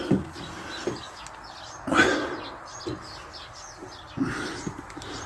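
Small birds chirping in the background, with a few scattered knocks and scuffs from handling and walking; the loudest is a short thud a little over one and a half seconds in.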